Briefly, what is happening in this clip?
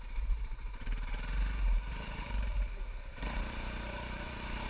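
Four-stroke dirt bike engine running on a rough trail, revving up and down, with occasional knocks and clatter from the ride.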